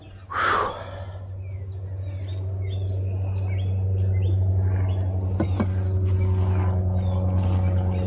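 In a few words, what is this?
birds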